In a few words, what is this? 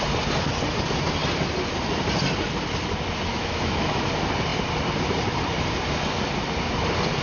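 freight train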